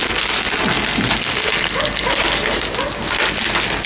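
Thin clear plastic zip-lock bag crinkling as it is handled and a brooch is slid out of it, with a couple of sharper crackles in the second half.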